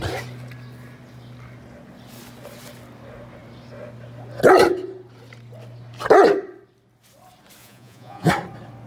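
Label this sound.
dog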